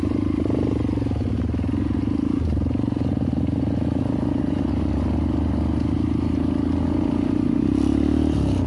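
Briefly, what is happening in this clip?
Trail motorcycle engine running just after starting, first at an even low speed.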